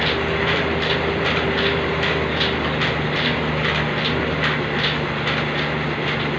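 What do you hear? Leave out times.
Elliptical cross trainer in use.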